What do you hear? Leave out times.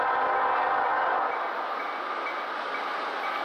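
Air horn of a BNSF GE ES44AC diesel locomotive leading a freight train.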